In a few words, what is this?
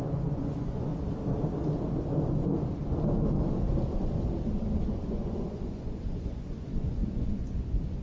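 thunder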